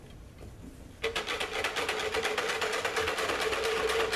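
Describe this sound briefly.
Metal whisk beating fast against the inside of a plastic pitcher as lye is stirred into water: a rapid rattling clatter.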